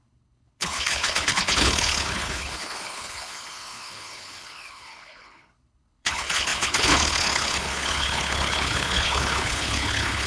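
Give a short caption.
VW AAZ 1.9-litre four-cylinder turbo-diesel engine, run bare on a test stand.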